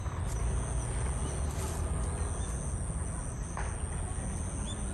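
A steady high-pitched insect trill, like a cricket, with a few short, faint bird chirps, one of them a quick rising note about three and a half seconds in, over a low wind rumble.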